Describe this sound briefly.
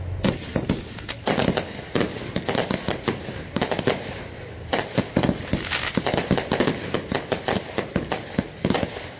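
Fireworks going off in rapid succession.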